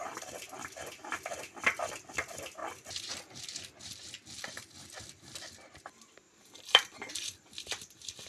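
Stone muller rubbed and rocked over a flat grinding stone (sil-batta), grinding wet spice paste: irregular scraping strokes with small stone-on-stone knocks. There is one sharp click about seven seconds in.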